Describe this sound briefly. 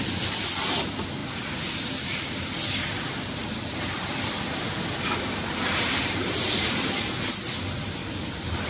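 Steady hiss with scattered clicks and a few short, high squeaks as parts on the slitting shafts of a BOPP tape slitting machine are set by hand.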